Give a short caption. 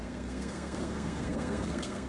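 Jeep Wrangler JK's engine running slowly at low revs as it crawls over rock ledges, with a few sharp knocks and stretches of scraping as it works over the rocks.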